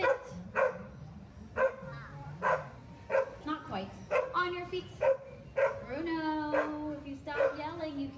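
A dog barking over and over at its trainer's commands, about every half second, with one drawn-out whining bark lasting about a second near the middle; barking that the trainer calls arguing at first.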